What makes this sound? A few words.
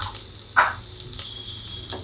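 spatula stirring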